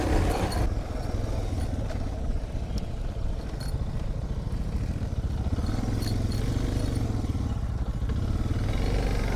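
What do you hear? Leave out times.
Off-road motorcycle engine running on the move, its revs rising and falling.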